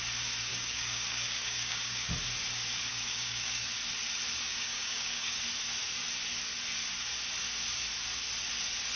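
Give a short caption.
Steak frying in a pan on a gas stove: a steady sizzle.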